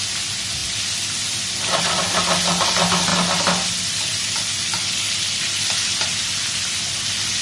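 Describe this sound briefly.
Chicken strips sizzling steadily in hot olive oil and butter in a black steel frying pan, being sealed over high heat.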